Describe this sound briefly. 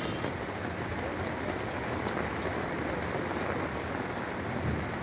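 Steady rain falling on wet pavement, an even hiss with scattered drip ticks.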